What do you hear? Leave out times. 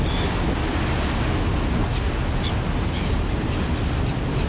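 Churning wake of a passenger ferry under way, with a steady low rumble and wind buffeting the microphone.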